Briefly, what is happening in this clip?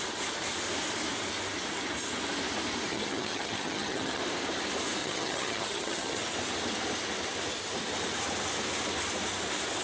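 Freight cars of a long mixed train (covered hoppers, tank cars, gondolas) rolling past: the steady noise of steel wheels on rail.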